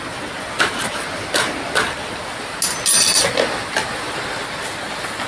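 Plastic clicks and knocks from handling a white plastic ceiling-fan light unit. There are single sharp clicks about a second apart and a brief rattling clatter about two and a half seconds in, over a steady hiss.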